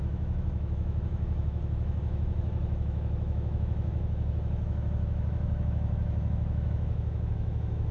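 Semi truck's diesel engine pulling steadily under load in ninth gear up a long mountain grade, heard from inside the cab along with road noise.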